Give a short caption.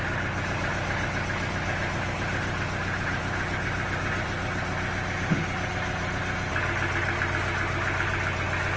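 Stationary engine driving a band sawmill, idling steadily with the blade not cutting.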